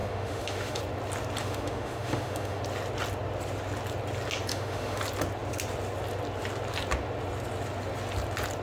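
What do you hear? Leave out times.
A gloved hand squishing and kneading imitation crab and cream cheese filling in a stainless steel bowl: soft wet squelches with scattered short clicks, over a steady low hum.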